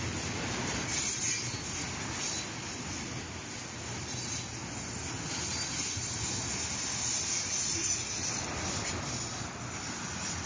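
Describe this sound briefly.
Loaded freight tank cars rolling steadily past, their wheels clacking over the rail joints, with a thin high wheel squeal at times.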